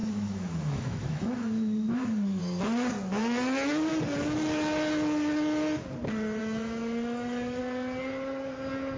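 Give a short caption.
Classic rally car engines at full throttle on a gravel stage, the pitch climbing and dropping sharply through each gear change as the cars come through at speed.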